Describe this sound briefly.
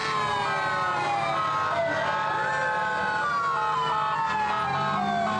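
Several fire-truck sirens wailing at once, their pitches sweeping up and down and overlapping, over the low rumble of the passing trucks' engines.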